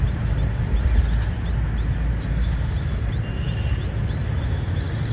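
Outdoor ambience: a steady low rumble with a bird chirping repeatedly over it, about two or three short rising chirps a second.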